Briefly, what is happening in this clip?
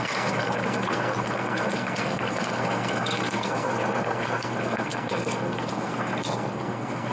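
Sweet-vinegar broth bubbling at a simmer in a stainless steel pot of fried tofu, over a steady low hum.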